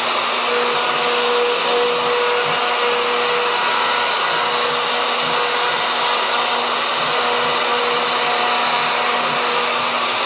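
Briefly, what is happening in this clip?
CNC router spindle running steadily as its 60-degree V-bit engraves a wooden board in a pocket cleanup pass: a constant whine over a hiss, with some of the tones coming and going as the cut goes on.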